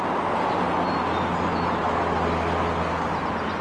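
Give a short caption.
Distant passing vehicle noise: a rushing hiss that swells, eases off and swells again.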